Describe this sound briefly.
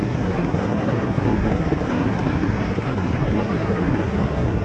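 Snowmobile riding at speed: heavy, steady wind rush on the microphone over the engine's drone.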